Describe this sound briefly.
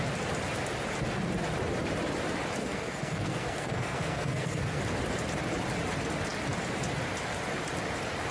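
Heavy rain pouring steadily.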